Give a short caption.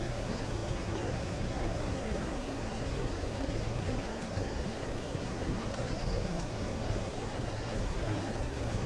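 Steady rush of running water, like a stream.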